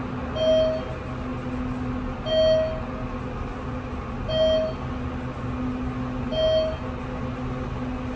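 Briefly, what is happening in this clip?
Thyssenkrupp machine-room-less traction elevator car travelling, with a steady hum.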